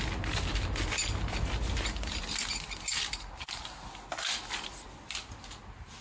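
Spare motorcycle brake and clutch levers clinking and clacking as they are handled in and taken out of a plastic bag and set down among metal tools, with the bag rustling. One sharp metal clack about four seconds in is the loudest.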